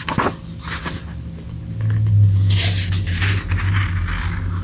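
Paper pages of a book being flipped over, a soft rustle of paper for a couple of seconds, after a small click about half a second in.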